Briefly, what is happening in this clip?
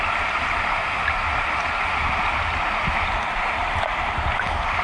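Creek water rushing, heard with the microphone underwater in a GoPro housing: a steady muffled rush with a low rumble underneath.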